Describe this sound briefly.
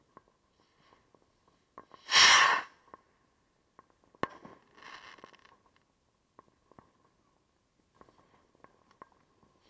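Three fireworks launched right beside the microphone, evenly spaced, each one a loud, short whoosh.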